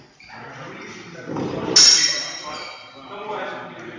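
Steel longsword training blades clash once about halfway through, a sharp strike that rings on briefly.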